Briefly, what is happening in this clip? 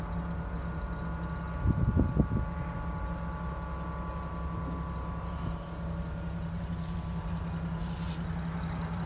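1953 Dodge pickup's flathead six engine idling steadily.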